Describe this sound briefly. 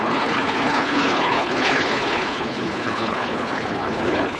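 Dirt-track modified race cars' V8 engines running hard at racing speed, the pitch rising and falling over and over as cars pass by on the oval.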